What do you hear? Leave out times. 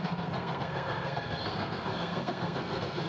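BR 57 steam locomotive and its passenger coaches running past, wheels clattering steadily over the rails.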